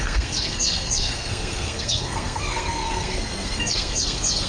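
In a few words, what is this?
birds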